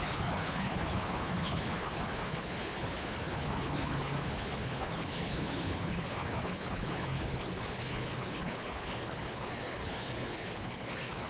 Taomi River, 埔里鎮桃米里 - Insect sounds
Early morning, Birds singing, Insect sounds
Zoom H2n MS+XY